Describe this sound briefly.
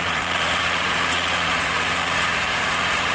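ACE 550 NG tractor's diesel engine running steadily while it powers a backhoe attachment digging soil.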